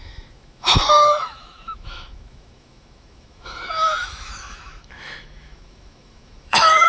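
A man's breathless gasps and wheezy, wordless exclamations, three of them a few seconds apart, the loudest about half a second in and near the end. He is winded with excitement after landing a big bass.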